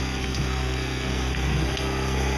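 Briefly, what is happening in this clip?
Boat outboard motor running steadily, a small skiff's engine growing slowly louder as it draws close and passes, over a steady engine drone.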